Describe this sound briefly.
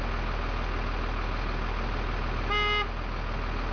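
2000 Freightliner FL70 water truck's diesel engine idling steadily.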